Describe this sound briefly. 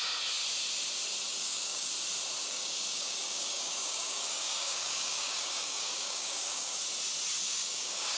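Dry ice blaster running at its maximum 120 PSI, a loud steady hiss of the blast jet playing over a car's painted front guard, changing tone a few times.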